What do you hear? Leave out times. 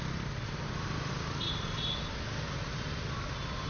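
KTM Duke 200's single-cylinder engine running steadily at low speed in dense traffic. Other vehicles' horns give a few short toots.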